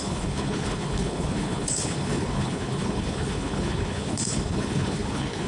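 Computer mouse clicking three times, about two seconds apart, each click a quick pair of ticks, over near-silent room tone.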